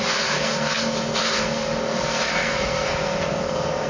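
Soft, brief rustles of hands handling fishing line while a knot is retied, over a steady faint hum.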